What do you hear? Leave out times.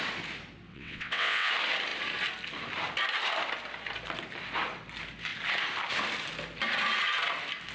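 A metal hand tool scraping and dragging through broken concrete rubble and gravel on a concrete floor, with the debris crunching and clinking.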